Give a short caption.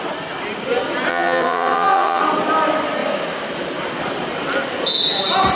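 Voices echoing in a gymnasium during a wrestling bout.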